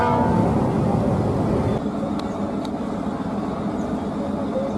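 Diesel engines of large coach buses running: a deep rumble from one bus, with a short pitched sound right at the start. About two seconds in the sound changes suddenly to a quieter engine running, with a couple of faint clicks.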